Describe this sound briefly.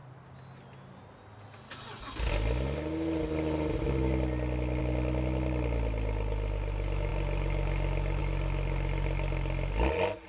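BMW 135i's turbocharged 3.0-litre inline-six on its stock exhaust.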